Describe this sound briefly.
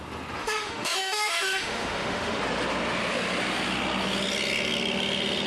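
Road traffic with tour buses and trucks passing, and bus 'telolet' horns sounding their multi-note tunes.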